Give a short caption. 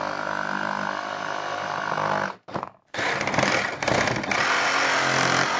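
DeWalt cordless jigsaw cutting through a plastic toilet seat lid, its blade running steadily.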